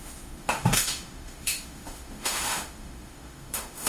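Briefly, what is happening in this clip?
A trading card box being opened and its packs torn open by hand.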